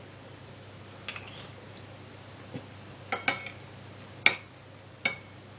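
A metal spoon clinking against a white china soup bowl as it scoops through chunky soup: about half a dozen sharp clinks spread over several seconds.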